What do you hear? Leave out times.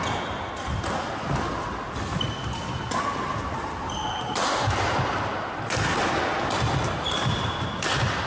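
Badminton doubles rally.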